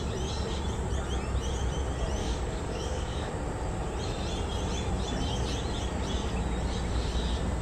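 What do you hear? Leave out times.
Outdoor ambience from high above suburbs: a steady low background rumble with faint, busy chirping of small birds throughout.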